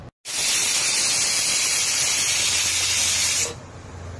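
Pressure cooker whistle: steam jets out loudly under the lifted weight valve as a steady hiss for about three seconds, then cuts off. This is one of the whistles counted to time the cooking.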